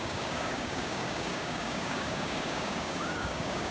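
Steady rush of ocean surf on the shore, mixed with wind buffeting the microphone.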